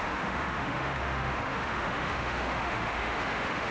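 City street ambience: a steady wash of road traffic noise with a low engine rumble.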